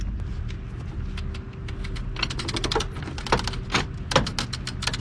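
Sail furler's ratchet clicker clicking as the furler is wound to set its tension: a quick, uneven run of sharp clicks that grows denser and louder from about two seconds in, over a steady low rumble.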